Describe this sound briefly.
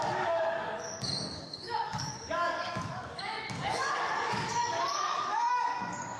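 A basketball being dribbled and bouncing on a gym court, with players' and coaches' voices calling out across the game, echoing in a large hall.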